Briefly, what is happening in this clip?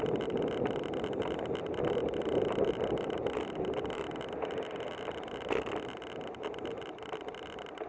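Steady noise of a bicycle ride on city pavement picked up by a bike-mounted camera: wind and tyre noise that swells and eases, with a couple of faint clicks.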